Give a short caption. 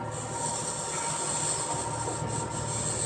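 Steady construction-site background noise: a constant hum with an even hiss and no distinct knocks or clangs.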